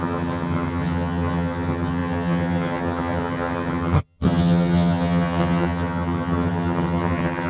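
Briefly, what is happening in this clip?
Street traffic: cars and vans running past with a steady road rumble and low engine hum.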